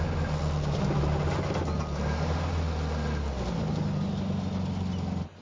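Engine of a vintage sedan running, its pitch rising just after the start, shifting again around one and a half seconds in and dropping back about three and a half seconds in, then stopping abruptly shortly before the end.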